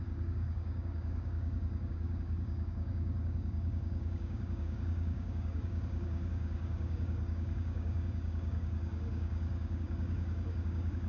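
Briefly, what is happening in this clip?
Quad bike (ATV) engine idling steadily close by, a loud, even low hum.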